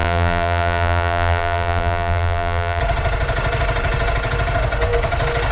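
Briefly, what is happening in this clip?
Honda CRF300 Rally's single-cylinder engine running steadily as the motorcycle is ridden, with road and wind noise underneath.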